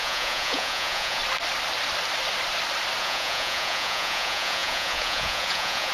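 Shallow creek water running steadily, with one sharp click about one and a half seconds in.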